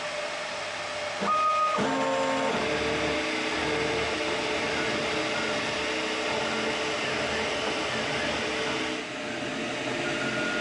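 Velleman Vertex K8400 3D printer printing: a steady fan hiss with its stepper motors whining in changing pitches as the print head moves. The motor whine is loudest about one and a half seconds in, with three quick pulses and a run of stepped tones.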